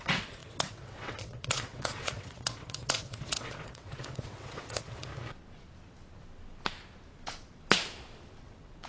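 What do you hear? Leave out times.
Wood fire crackling and snapping in a small cast-iron wood stove, with sharp pops scattered throughout.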